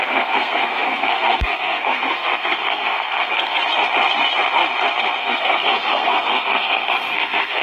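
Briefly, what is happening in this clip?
Weak AM broadcast from WWL 870 playing through a small portable radio's speaker: a voice reading the Emergency Alert System flash flood warning, half-buried in static and hiss.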